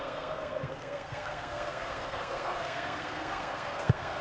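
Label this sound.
crowd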